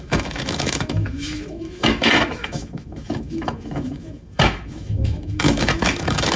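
A deck of tarot cards shuffled by hand: several short bursts of papery card riffling and rustling, the loudest about one and a half seconds in, with a sharp snap of the cards near five seconds.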